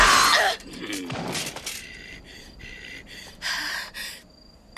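A loud, harsh burst at the start, then a young boy's breathy gasps and whimpers, short and broken, in an anime scene's audio.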